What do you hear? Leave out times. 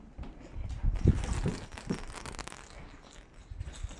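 A small dog moving about on a hardwood floor.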